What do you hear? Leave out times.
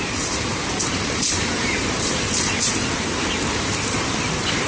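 Outdoor ambience by a pond.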